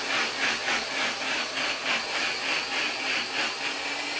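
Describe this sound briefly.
Kitchen blender motor pureeing a mixture with olive oil for a dip.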